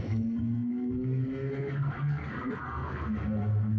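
A car engine running close by on a street, its tone rising slightly, with road noise around it.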